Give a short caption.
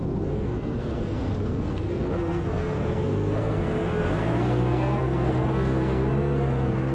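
Racing side-by-side UTV engine running hard.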